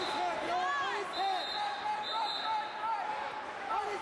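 Busy gymnasium during a youth wrestling match: many short, overlapping squeaks and calls that rise and fall in pitch. Two high steady tones sound in the middle.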